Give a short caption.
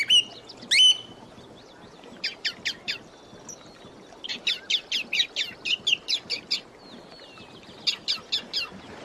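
Small caged parrots chattering.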